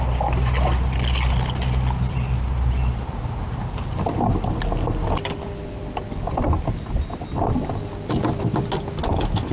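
Low steady hum of a bass boat's electric trolling motor that cuts off about three seconds in, followed by scattered light knocks and clicks.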